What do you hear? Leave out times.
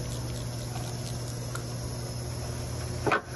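Hand tools working at an engine-mounted high-pressure fuel pump as it is pried back against its internal spring.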